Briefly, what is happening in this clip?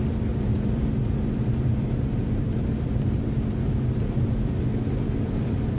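Car engine under hard acceleration at high speed in a high gear, its pitch holding nearly steady, over loud wind and road noise.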